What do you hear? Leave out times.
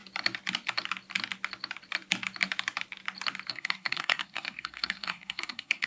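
Fast, continuous typing on an LTC NB1041 Pro mechanical keyboard with stock Huano Red linear switches, thick ASA-profile PBT keycaps and silicone dampening.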